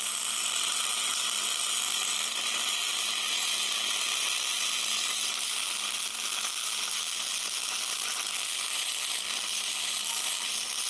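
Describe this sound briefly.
Metal gear parts clink and knock as they are handled in an open mower transaxle case.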